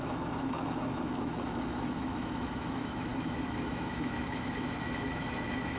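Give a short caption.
Drill press running with a 17/64-inch twist bit boring through a small steel armor plate: a steady motor hum.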